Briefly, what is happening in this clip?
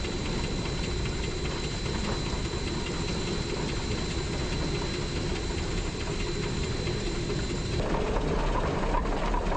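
Steam locomotive running along the track, picked up from outside the cab: a steady rumble with a faint steady high whine.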